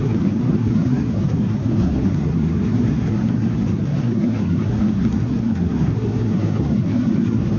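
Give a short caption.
Cabin noise of an Airbus A330-300 on its takeoff roll: a steady low rumble from the Rolls-Royce Trent 700 engines at takeoff thrust and the wheels rolling on the runway, heard from a seat over the wing.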